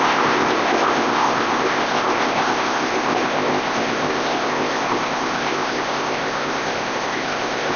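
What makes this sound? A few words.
stream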